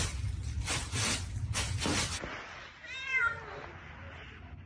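Domestic cat giving a single meow that falls in pitch, about three seconds in. Before it comes a run of regular crackling noises, about two a second.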